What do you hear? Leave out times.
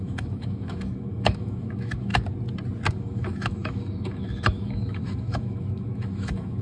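Farrier's hoof knife scraping and paring the sole of a Shire horse's hoof: a steady run of short, sharp scrapes and clicks.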